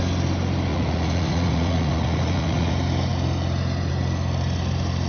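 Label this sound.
tractor engine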